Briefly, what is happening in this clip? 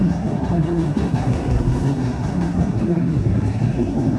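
CSX autorack freight train rolling past, with a steady, loud noise of steel wheels running on the rails.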